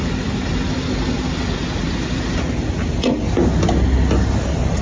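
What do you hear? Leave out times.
Rustling and crackling from a paper bag and padded jacket being handled, with many sharp clicks. After a cut comes a steady low rumble of street traffic.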